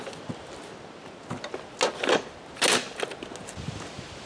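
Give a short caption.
Tools being set down and dropped into a steel wheelbarrow tray.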